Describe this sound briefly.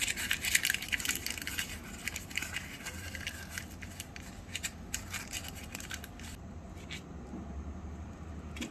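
A sheet of thin white paper crumpled and torn by hand.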